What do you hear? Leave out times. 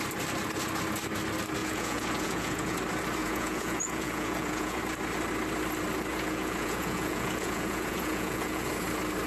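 Tractor engine running steadily under load while pulling a potato digger, with the digger clattering as it lifts soil and potatoes.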